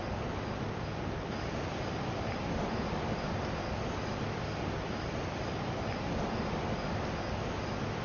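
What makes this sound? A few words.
insects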